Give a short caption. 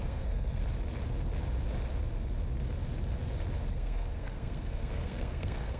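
Steady low rumble of a car driving on a wet road: tyre, engine and wind noise.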